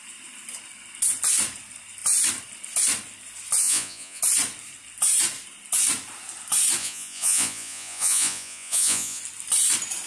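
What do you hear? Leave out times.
Semi-automatic desktop screw capper for trigger spray pump caps running.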